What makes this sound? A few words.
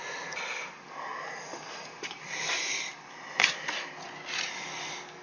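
breathing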